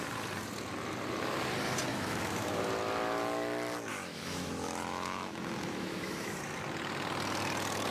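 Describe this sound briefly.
A steady stream of big cruiser and touring motorcycles riding past at low speed, their engines rumbling one after another.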